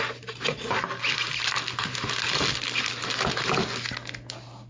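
Cardboard box flaps and plastic bags rustling and crinkling in irregular bursts as a boxed CPU water block is handled and lifted out of its packaging.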